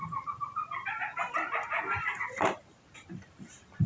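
A rapid run of short, pitched animal calls, about ten a second, rising in pitch and getting louder, cut off by a sharp click; a dull thump follows near the end.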